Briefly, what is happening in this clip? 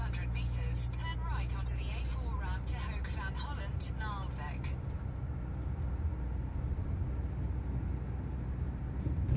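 Car interior noise while driving.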